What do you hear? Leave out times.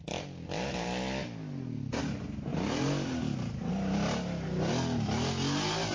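ATV engine revving hard under load, its pitch rising and falling again and again as it climbs a steep rutted slope.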